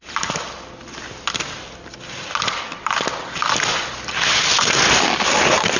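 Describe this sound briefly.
Ski edges scraping and chattering on hard-packed snow as a slalom skier gets back up and skis through the gates.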